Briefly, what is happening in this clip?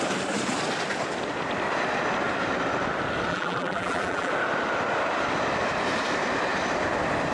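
British Railways Britannia class 7MT steam locomotive No. 70013 Oliver Cromwell running through at speed with its train, heard through heavy gusting wind noise on the microphone.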